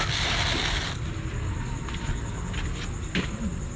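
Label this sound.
plastic bag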